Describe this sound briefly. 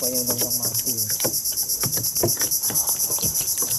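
Steady chorus of insects, a high shrill pulsing rapidly, with scattered knocks and clicks over it.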